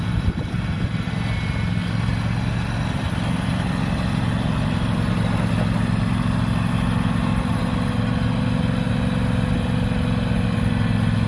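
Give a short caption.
Husqvarna riding lawn mower's engine running steadily as it is driven.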